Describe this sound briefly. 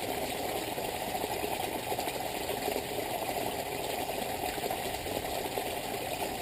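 Small waterfall spilling steadily into a garden pond, the water splashing and churning the surface.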